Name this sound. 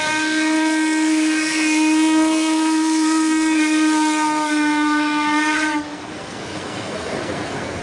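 steam whistle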